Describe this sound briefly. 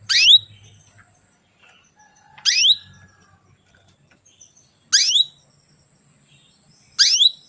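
Female canary calling to males.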